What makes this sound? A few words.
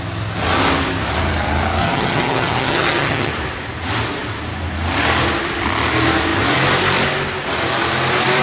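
truck engine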